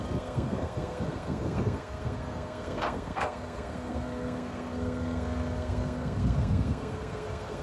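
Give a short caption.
Volvo EC380EL crawler excavator's diesel engine running under hydraulic load as the boom, stick and bucket move, with a steady tone from the engine and pump.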